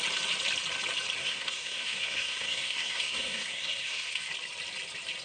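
Raw chicken pieces sizzling in hot oil with fried onions in a cooking pot, a steady hiss that fades slightly toward the end as the chicken starts to fry.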